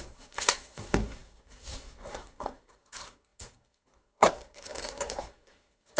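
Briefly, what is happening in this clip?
Paper and foil packaging of a sports-card hobby box being torn and handled: a run of short crinkling, tearing rustles as the box is opened and its foil card pack pulled out.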